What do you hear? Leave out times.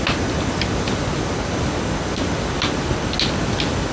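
Scattered small clicks and taps from fingers handling plastic parts inside an open laptop, fitting the CMOS coin battery's wire and pressing a cable connector home, over steady low background noise.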